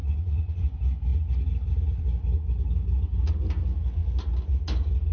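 Supercharged 5.3-litre V8 of a custom 1964 Ford F100 idling with a deep, uneven exhaust rumble. Two sharp clicks come in the second half.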